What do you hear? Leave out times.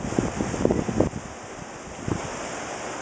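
Strong wind gusting over the microphone.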